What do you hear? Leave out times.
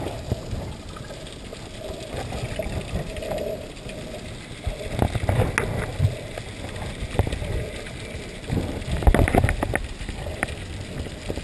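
Water sloshing and gurgling, muffled as heard through an underwater camera housing. A few sharp knocks stand out.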